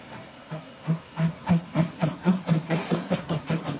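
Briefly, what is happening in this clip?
Narrow-gauge steam tank locomotive, a DR class 99.77 2-10-2T, hissing steam from its open cylinder drain cocks.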